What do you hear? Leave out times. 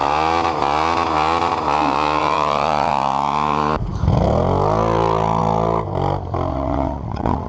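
Quad bike (ATV) engine revving up and down while riding.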